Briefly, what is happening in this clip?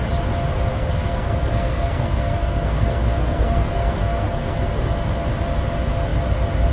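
Steady cabin noise inside a Bombardier Challenger 350 business jet on approach: a deep rumble of airflow and its two rear-mounted Honeywell HTF7350 turbofans, with two steady mid-pitched tones over it.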